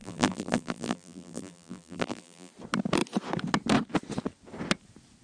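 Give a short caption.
Irregular knocks, clicks and thumps of handling inside an inflatable boat, with gear and the boat's fittings bumping.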